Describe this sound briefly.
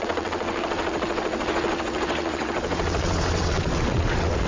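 Helicopter rotor blades thudding in a fast, even rhythm.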